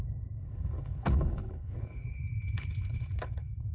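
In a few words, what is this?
car door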